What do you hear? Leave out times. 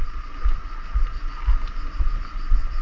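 Wind buffeting the microphone and tyre rumble from a bicycle in motion, with a faint steady whine and scattered knocks and clicks from bumps.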